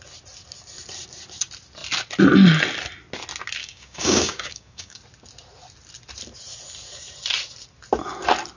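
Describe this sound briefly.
An ink blending tool rubbed in short, irregular strokes over a paper CD sleeve, the paper rustling and crinkling, with a few small sharp taps.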